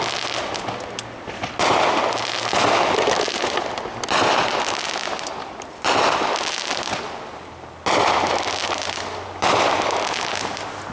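Fireworks bursting about eight times, one every one to two seconds. Each is a sudden bang followed by a crackling tail that fades over a second or more.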